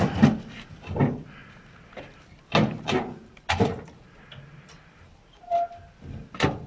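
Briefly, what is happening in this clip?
Irregular knocks, thuds and scrapes of a patpat walking tractor being manhandled up a ramp of loose wooden planks into a small truck. The engine is not running.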